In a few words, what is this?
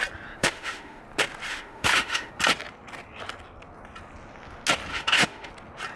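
shovel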